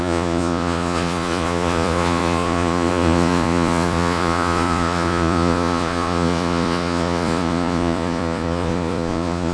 Les Halles, Paris, France - la litanie d'un escalator
il crie et tout le monde s'en fout